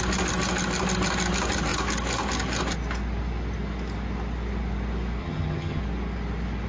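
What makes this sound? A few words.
sewing machine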